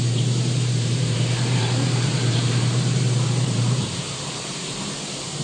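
A steady low hum, dropping away for about a second and a half near the end before returning.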